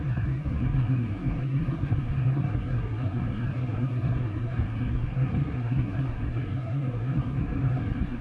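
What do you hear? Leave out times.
Steady low drone of a car driving at motorway speed through a road tunnel, heard from inside the cabin.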